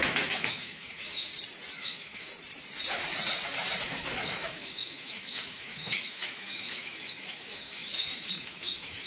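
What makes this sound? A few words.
pigeon wings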